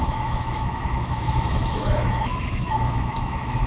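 Steady low room hum with a thin high whine, and faint soft slaps and brushes of hands and forearms in a hand-trapping drill, one a little sharper near the end.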